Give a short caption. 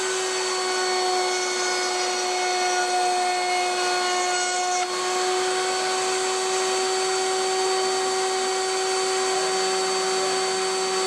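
Table-mounted router running at full speed with a steady high whine as boards are pushed along the fence past the bit, routing a decorative groove into their edges.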